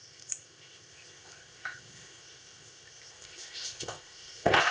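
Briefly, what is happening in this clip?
Last trickle and drips of fish stock poured from a small glass bowl over hake fillets in a glass baking dish.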